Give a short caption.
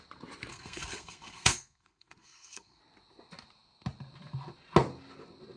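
Sheets of paper being handled and moved on a table: soft rustles and small clicks.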